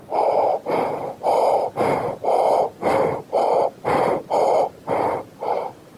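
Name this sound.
gas mask breathing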